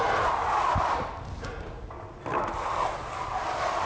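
Steel plastering trowel scraping over wet skim plaster on a ceiling: two smoothing strokes, the second starting about two and a half seconds in.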